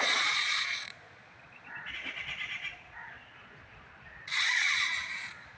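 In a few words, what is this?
fishing reel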